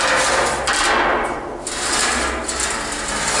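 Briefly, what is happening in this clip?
Large metal framing square scraping across the rusty steel top of a drum as it is turned to a new position, in a few rasping strokes that start suddenly and fade.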